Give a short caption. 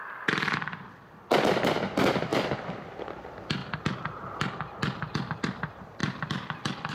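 Color Fish, a 36-shot consumer fireworks cake, firing.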